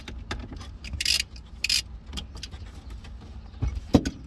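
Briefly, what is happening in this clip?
Socket ratchet and metal hand tools clicking and clinking while bolts on a car's console cool box are undone: irregular sharp clicks with a few louder knocks, over a low steady rumble.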